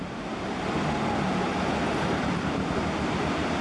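Rocky mountain river rushing through whitewater rapids over boulders: a steady rushing of water.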